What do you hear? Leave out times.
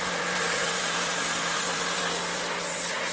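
Kärcher K2 compact electric pressure washer running steadily, its high-pressure water jet blasting a red brick: a constant motor and pump hum under the hiss of the spray. This is a pressure test to see whether the jet can cut the brick; it only chips the brick slowly because the spray comes out spread rather than as a pinpoint jet.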